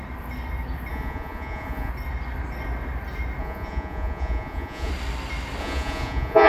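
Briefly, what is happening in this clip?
CSX freight locomotive air horn sounding four blasts as the train approaches.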